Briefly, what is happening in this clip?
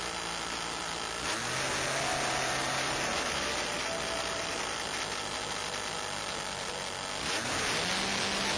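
O.S. Max .25 LA two-stroke glow (nitro) engine on an RC plane, heard close up from an onboard camera.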